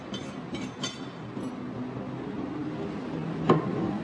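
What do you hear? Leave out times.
Butcher's blade chopping goat ribs on a wooden chopping block: several sharp knocks, unevenly spaced.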